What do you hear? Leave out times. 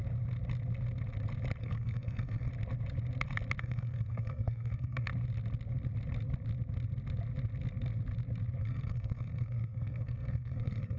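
Vehicle engine running at a steady speed, a loud, unchanging low drone with a steady haze of road or wind noise above it.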